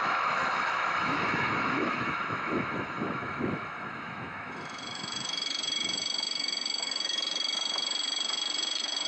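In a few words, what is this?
train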